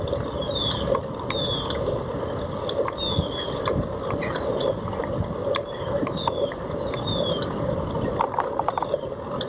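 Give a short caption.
Citi Bike being ridden.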